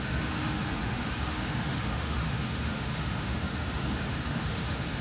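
Electric Makita heat gun running: a steady fan whir with a rush of air and a deep, even rumble.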